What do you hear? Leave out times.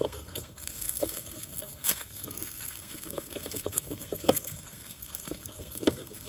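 Guinea pigs chewing raw vegetables, carrot slices and a hand-held green piece, making many quick, irregular little crunches.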